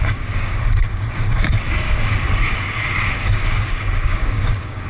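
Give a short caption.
Wind buffeting the microphone of an action camera on a fast downhill mountain-bike descent, with mountain-bike tyres running over the dirt and gravel track and scattered sharp knocks and rattles from the bike hitting bumps.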